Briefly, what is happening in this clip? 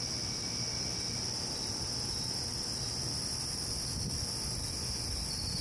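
A steady chorus of night insects: one continuous high-pitched trill that keeps on without a break.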